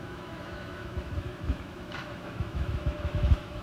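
A quiet hall with a steady low hum, broken by scattered soft, low thumps and bumps that cluster in the second half, and a brief faint rustle about two seconds in.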